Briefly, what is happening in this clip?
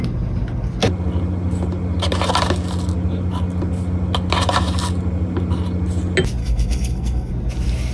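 Kitchen food-prep handling sounds.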